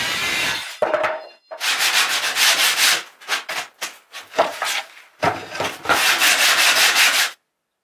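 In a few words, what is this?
circular saw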